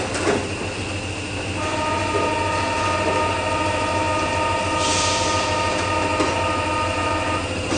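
Paris Metro train standing at the platform with its doors open, as a steady buzzing warning tone sounds for about six seconds: the door-closing signal before departure. The doors then close with a noisy clatter near the end.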